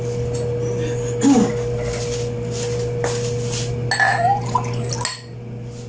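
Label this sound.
kitchenware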